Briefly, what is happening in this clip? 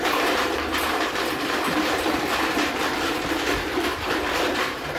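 Small plastic balls rattling continuously inside plastic containers strapped at the waist, shaken by hip-wiggling in the Swinging Ball game.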